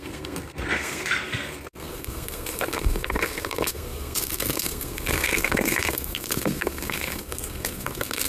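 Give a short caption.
Blocks of gym chalk crushed and crumbled by hand, a run of dry crunches and sharp crackles as the pieces break.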